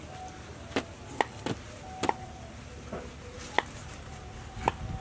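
Knife cutting peeled bamboo shoot on a round wooden chopping block: about seven sharp, separate knocks at uneven spacing, roughly a second apart.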